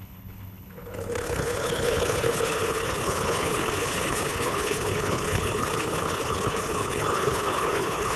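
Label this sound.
liquid nitrogen boiling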